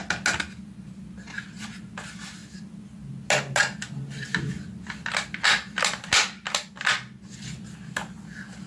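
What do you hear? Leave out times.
Plastic clicks and clacks of a toy foam-dart blaster being handled and worked, in irregular clusters.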